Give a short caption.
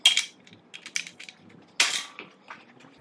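Scattered light metallic clicks, clinks and knocks of hands handling bolts, tools and wiring while installing an electric motor in a Surron e-bike frame.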